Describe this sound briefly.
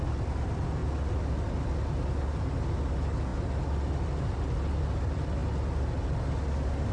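Massey Ferguson 86 combine harvester running steadily while cutting wheat, heard from the driver's seat: a loud, unchanging deep engine drone under the noise of the header and threshing machinery.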